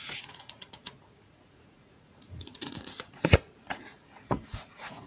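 Paper rustling, then a run of light clicks and taps from handling the pages of an album photobook, with one sharper knock about three and a half seconds in and a couple of dull thuds after it.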